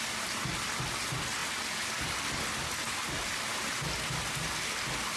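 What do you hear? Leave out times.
Small waterfall splashing over rocks into a shallow pool: a faint, steady rush of water with uneven low-pitched bumps underneath.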